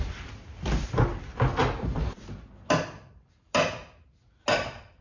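Handling and rubbing noises, then three sharp hammer blows just under a second apart: an orange soft-faced hammer striking a wrench to break loose a nut at the end of a Bridgeport mill table.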